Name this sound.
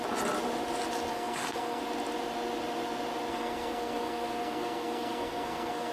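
TIG welder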